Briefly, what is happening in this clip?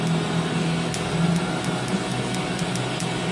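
TIG welding an exhaust tube: the arc and welder make a steady, continuous hum with a light hiss over it.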